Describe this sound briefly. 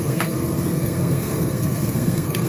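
Dried shrimp and garlic sizzling in oil in an iron wok while a metal spatula stirs them, with a few sharp scrapes and taps of the spatula on the pan.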